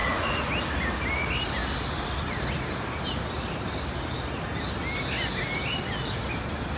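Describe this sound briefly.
Small songbirds chirping and singing in the background, many short twittering calls scattered throughout over a steady low hiss of outdoor noise.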